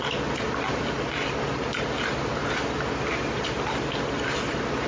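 A person chewing a mouthful of instant noodles: scattered soft mouth smacks and small clicks, over a steady low hum.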